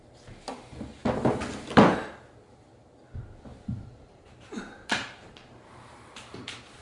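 Objects being handled and set down on a hardwood floor: a series of knocks and short rustles, loudest about one to two seconds in.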